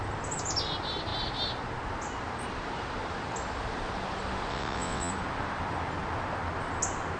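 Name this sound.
chickadee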